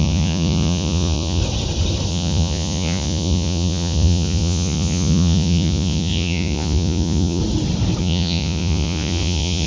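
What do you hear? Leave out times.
Steady high-pitched chorus of frogs and insects.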